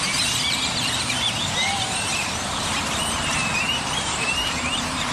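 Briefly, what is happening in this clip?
A huge flock of birds gathered on power lines and trees, calling all at once in a dense, continuous chorus of short squeaky whistles and chatter, with steady road traffic underneath.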